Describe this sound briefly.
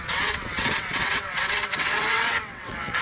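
Arctic Cat ZR440 snowmobile's two-stroke engine running under way, its revs rising and falling several times.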